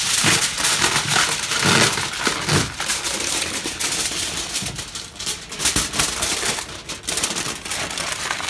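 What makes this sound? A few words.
aluminium foil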